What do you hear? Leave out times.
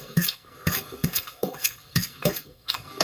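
Metal fork scraping and clinking against a metal bowl as fried rice is stirred and scooped, a run of short, irregular scrapes and taps.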